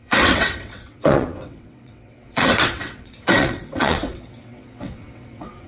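Hammer striking a ceiling fan's motor housing: five hard blows within about four seconds, each a sharp crack that rings off briefly, then one lighter knock near the end.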